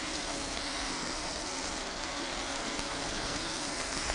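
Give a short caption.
Chicken thighs frying in a cast-iron skillet on a hot plate: a steady, even sizzle.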